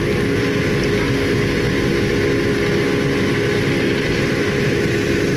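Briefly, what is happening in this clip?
Boeing 757's turbofan engines at takeoff thrust, heard inside the cabin beside the wing: a steady, loud drone with a constant low hum, unchanged from the takeoff roll into the initial climb.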